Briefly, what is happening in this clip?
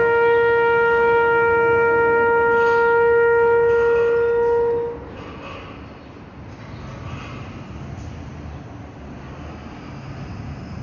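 Bugle call held in long steady notes.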